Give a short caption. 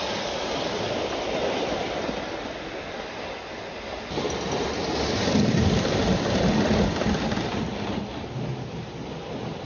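Aster JNR C57 live steam model locomotive running with its coaches.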